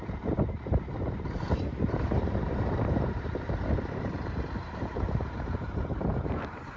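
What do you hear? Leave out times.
Diesel engine of a 1972 Mack RL600L dump truck idling close by with a loud, rough rumble.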